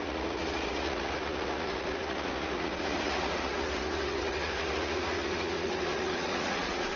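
Self-propelled carrot harvester at work, its diesel engine and conveyors running steadily as it lifts carrots by their tops and elevates them into a trailer; a low engine drone with a steady hum above it.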